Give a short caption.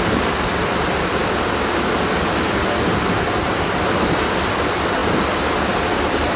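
Steady rushing noise of wind and sea aboard a ferry under way, unbroken throughout.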